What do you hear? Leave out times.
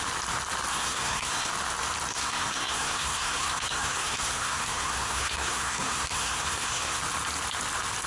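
Battered sausages on sticks deep-frying in a skillet of very hot oil.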